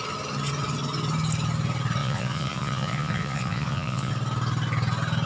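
An engine running steadily at idle, a low even hum that comes up slightly about half a second in.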